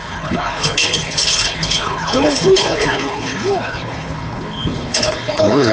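Scattered shouts and calls of spectators and young players across a youth football pitch, heard at a distance, with a few light clinks about a second in and a louder nearby voice near the end.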